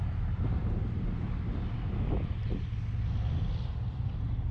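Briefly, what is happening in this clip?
Low rumble throughout.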